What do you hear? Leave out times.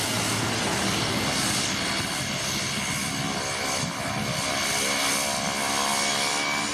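Cessna 208B Grand Caravan EX amphibious floatplane's turboprop engine and propeller running at taxi power: a steady turbine whine over the propeller drone, its pitch shifting slightly as the plane moves.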